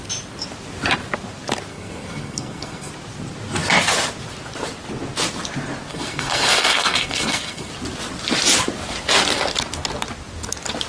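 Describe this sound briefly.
Footsteps moving through a cluttered floor, with irregular crinkling and crunching of scattered paper, cardboard and plastic and a few knocks.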